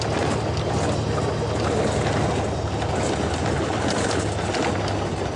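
Steady running noise heard from inside a moving vehicle, with a low engine drone that drops slightly in pitch about five seconds in.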